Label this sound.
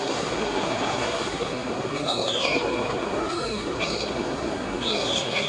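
surf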